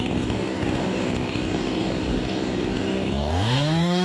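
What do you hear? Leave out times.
Stihl MS 362 R two-stroke chainsaw idling.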